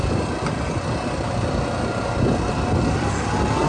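Quad bike (ATV) engine running while riding along a dirt track, with a rough low rumble; a faint whine rises in pitch about three seconds in as the engine speeds up.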